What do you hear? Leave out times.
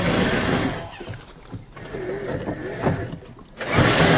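Electric 550 motor and gearbox of a 1/10 scale RC rock crawler whining as the truck drives through a shallow stream.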